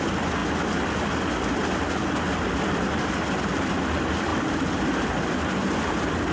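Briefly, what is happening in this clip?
Creek water pouring over a small rocky cascade, a steady rushing.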